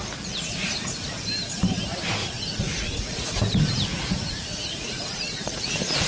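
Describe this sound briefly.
Many small birds chirping at dusk, a faint chorus of quick, short calls overlapping throughout.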